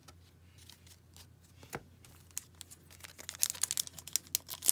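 Foil wrapper of a 2017-18 Upper Deck Series 2 hockey card pack being torn open, crinkling and tearing from about three seconds in; before that only a few faint taps.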